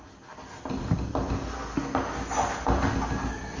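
Chalk writing on a chalkboard: a run of short scratching strokes and taps starting about half a second in.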